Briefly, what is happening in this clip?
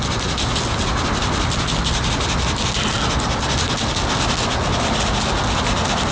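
Dry seasoning shaken from a plastic shaker bottle onto raw pork chops: a steady, rapid rasping rattle of granules.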